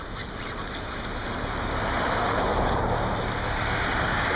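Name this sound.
splashing water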